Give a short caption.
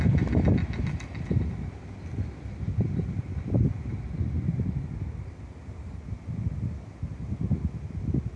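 Izh two-stroke sidecar motorcycle riding up and passing close by.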